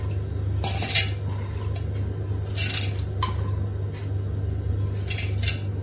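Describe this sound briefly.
Soaked urad dal being tipped and scraped by hand from a steel bowl into a stainless steel mixer-grinder jar: about four short, brushing clatters of wet lentils sliding against the metal, over a faint steady low hum.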